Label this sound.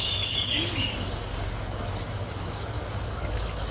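birds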